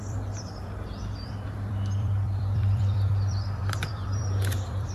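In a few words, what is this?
birds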